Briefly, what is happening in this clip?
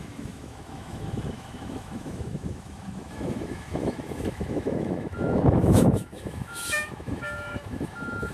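Heavy diesel service truck driving off, its engine note rising and falling through gear changes.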